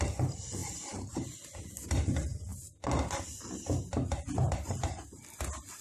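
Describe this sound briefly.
Wooden spatula knocking and scraping against an enamel saucepan as thick carrot fufu dough is turned and mashed.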